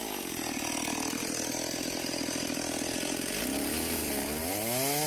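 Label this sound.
chainsaw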